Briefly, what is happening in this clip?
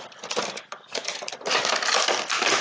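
Tape being peeled and pulled off an action figure's packaging, with the plastic and cardboard crackling and rustling in irregular spells broken by short pauses.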